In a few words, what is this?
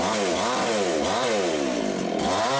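chainsaw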